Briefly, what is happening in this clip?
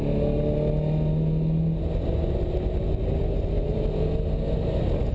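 Open-top sports car's engine driven hard, heard from inside the open cockpit: its note climbs as it revs up and drops back at each gear change, several times over. Heavy wind and road rumble run underneath.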